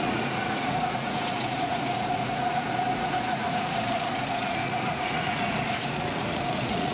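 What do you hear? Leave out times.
Several go-kart engines running on a track, a steady drone with one constant tone held throughout.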